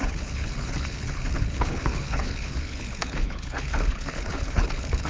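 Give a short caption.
Riding noise of a Radon Swoop enduro mountain bike on a fast descent of a dirt forest singletrail: a low wind rumble on the camera microphone and tyres on dirt, with frequent sharp clicks and rattles from the bike over roots and stones.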